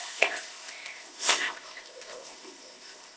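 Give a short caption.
Metal ladle scraping and clinking in a black wok and against steel plates while curry is scooped out and served, in about half a dozen separate strokes with short metallic ringing.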